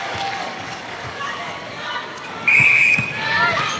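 Indoor arena crowd murmur with scattered dull thuds of a netball bouncing on the court. About three-quarters of the way through, an umpire's whistle blows once, a short steady note, signalling the centre pass restart after a goal.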